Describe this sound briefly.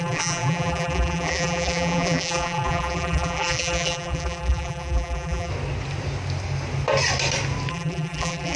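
Metal ladle knocking and clinking against an aluminium cooking pot and a plate as soup is ladled out. The knocks come singly or in small clusters.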